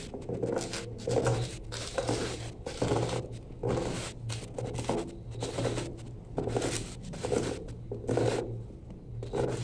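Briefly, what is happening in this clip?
Dry coconut husk fibres being torn and scraped off the shell by hand.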